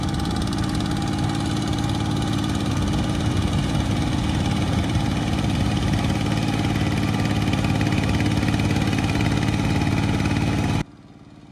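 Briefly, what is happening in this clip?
Two-wheel walking tractor's single-cylinder diesel engine running steadily while plowing a flooded rice paddy.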